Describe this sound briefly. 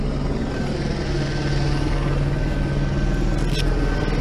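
Honda sportbike engine accelerating.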